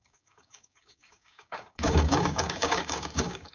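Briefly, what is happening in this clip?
Wire whisk beating okonomiyaki batter in a glass bowl.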